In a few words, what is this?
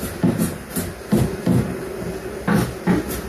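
knife chopping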